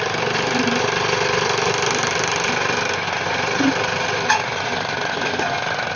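An old electric scroll saw running steadily, its blade stroking up and down as it cuts a curved line through a thin board, with one sharp click a little past halfway.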